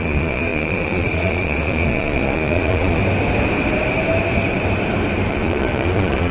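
Electric commuter train pulling out of the platform, its traction motors giving a faint whine that rises slowly in pitch as it accelerates, over a steady low rumble.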